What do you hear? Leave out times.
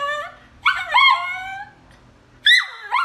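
Small dog howling and whining in a run of high, wavering calls.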